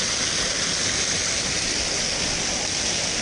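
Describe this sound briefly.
Small fellside waterfall splashing down a rocky gill: a steady rush of falling water.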